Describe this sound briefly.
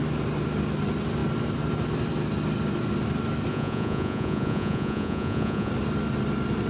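Dornier Do 27's geared Lycoming flat-six engine and propeller droning steadily, heard from inside the cockpit while the plane descends on approach to land.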